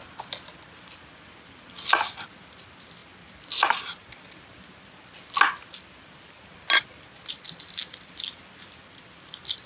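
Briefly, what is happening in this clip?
Large knife chopping small onions on a wooden cutting board.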